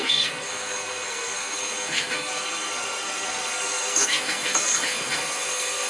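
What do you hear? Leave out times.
Tormach CNC lathe cutting bar stock under coolant: a steady spindle whine mixed with cutting noise.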